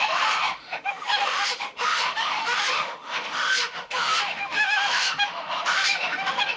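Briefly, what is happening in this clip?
A flock of domestic geese honking all at once, a loud, continuous din of overlapping calls from the poultry barn's geese and other fowl.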